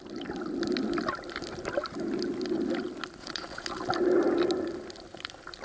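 Muffled water sound heard underwater while snorkelling over a coral reef, swelling and fading three times, each swell about a second long, with scattered sharp clicks throughout and a louder pair of clicks near the end.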